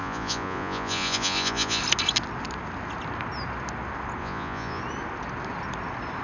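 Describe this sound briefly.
Small birds chirping faintly over a steady outdoor background.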